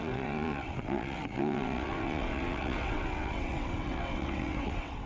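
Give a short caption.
Motocross dirt bike engine revving up and falling back over and over as the bike is ridden around the track, with many sharp clicks and knocks throughout.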